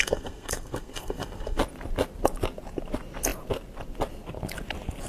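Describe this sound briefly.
Close-miked eating of shell-on prawns: a rapid run of crunching and cracking from chewing and breaking the shells.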